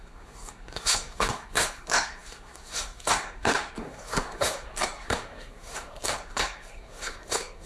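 A deck of tarot cards being shuffled by hand: a faint, irregular run of short card slaps and clicks, about two a second.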